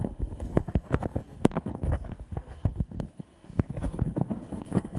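A rapid, irregular run of close knocks and clicks, several a second, with a short lull a little past the middle.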